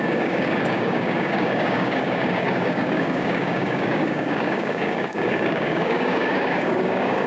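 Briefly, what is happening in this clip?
Dirt track race car engines running, a steady loud drone whose pitches drift up and down, with two brief dips in level.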